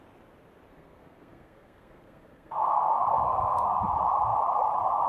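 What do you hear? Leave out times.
Audio rendering of the first LIGO gravitational-wave detection, the black-hole merger "birth cry", played over a video-call link.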